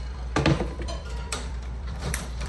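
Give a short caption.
Scattered light clicks and knocks of metal door hardware being handled: a doorknob and lockset worked by hand on the door.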